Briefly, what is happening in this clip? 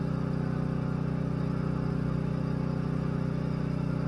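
An engine running steadily throughout.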